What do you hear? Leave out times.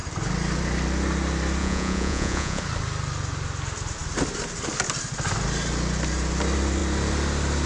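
Yamaha R6 sport bike's inline-four engine with an Akrapovic exhaust, heard from the rider's helmet: the engine note climbs, holds and drops several times as the bike accelerates and eases off, over a rush of wind and road noise.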